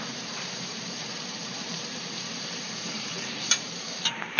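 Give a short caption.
Food sizzling on a hot hibachi teppanyaki griddle, with a few sharp clicks of a metal spatula on the steel plate.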